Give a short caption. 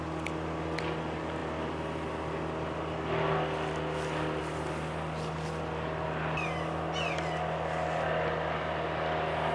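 A steady mechanical hum made up of several constant tones.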